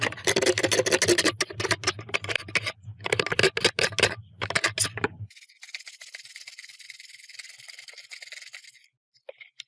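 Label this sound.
scraping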